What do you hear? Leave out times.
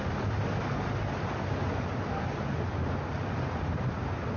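Steady rush of water along the hull of a moving water taxi, with wind buffeting the microphone.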